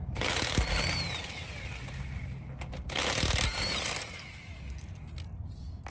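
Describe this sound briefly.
Cordless impact wrench loosening wheel lug nuts.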